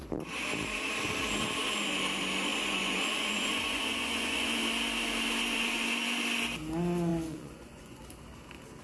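Countertop electric blender running, pureeing cut strawberries with a little water. It starts about half a second in, runs steadily and stops about six and a half seconds in.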